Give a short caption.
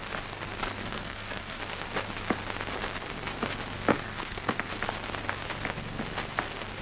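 Steady hiss and low hum of an old film soundtrack.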